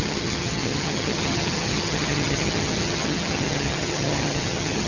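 Steady rush of water falling from the Cleveland Dam spillway into the Capilano River canyon, an even noise with no breaks.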